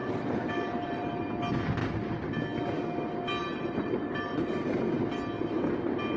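Many distant New Year's fireworks going off at once: a continuous rumbling crackle with a few sharper bangs, the strongest about two seconds in.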